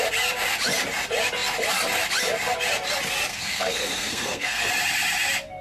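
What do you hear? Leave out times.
UBTECH Alpha 1S humanoid robot's servo motors whirring and clicking in quick, repeated strokes as it moves its arms and legs, with short rising and falling whines.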